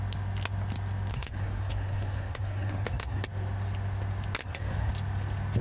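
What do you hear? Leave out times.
Scattered plastic clicks and rattles as a replacement 12-volt outlet's cover is pushed along its wires and the socket is handled.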